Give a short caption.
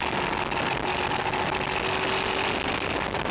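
Motorcycle engine running at road speed, its note breaking off and picking up again several times, under a heavy rush of wind over the on-board camera's microphone. The camera's recording level was set too high, so the sound is harsh and overloaded.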